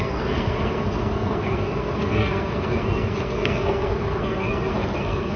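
Steady buzzing hum of a package of Russian honeybees clustered in their shipping box, with a few faint clicks as a screwdriver works at the syrup can and queen cage.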